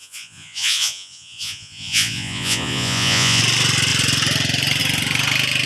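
Motorcycle engine running close by, coming in about one and a half seconds in and growing louder, with a fast low pulsing from its firing. A few short sharp clicks come before it.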